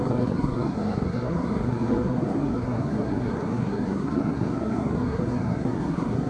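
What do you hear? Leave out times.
A steady engine-like rumble with dense noise, starting abruptly and loud.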